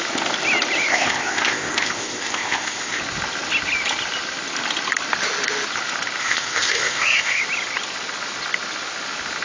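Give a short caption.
A horse's hooves on arena dirt as it pulls a Hot Heels roping dummy along behind it.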